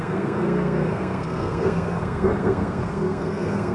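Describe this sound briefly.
Road traffic.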